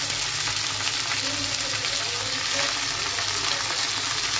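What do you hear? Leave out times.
Chopped leafy greens sizzling in hot oil with fried onion in a wok, a steady loud hiss.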